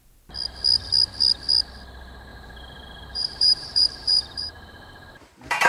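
Insects chirping: two runs of about five quick, high chirps, over a steady high trill and a low background hum. A short clatter comes near the end.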